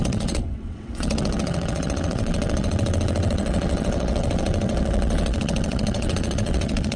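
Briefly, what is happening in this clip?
Jackhammer chipping hardened concrete out of a concrete mixer truck's drum, a steady rapid hammering inside the steel drum.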